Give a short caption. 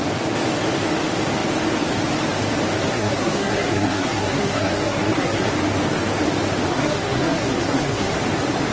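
1998 OMET Multifilm 520 flexo label printing press running in production: a steady, even mechanical noise of its turning rollers and running web, with a constant low hum underneath.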